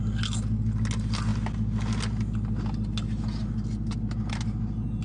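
Crunching of potato chips being bitten and chewed, heard as many short sharp crackles, over the steady low hum of a car inside its cabin.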